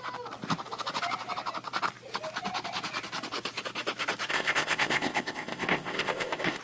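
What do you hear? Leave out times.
Scratch-off lottery ticket being scratched.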